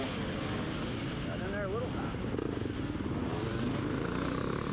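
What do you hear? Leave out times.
Off-road dirt bike engine under hard acceleration, its pitch climbing and dropping back again and again as the rider shifts through the gears, with other bikes' engines running close by.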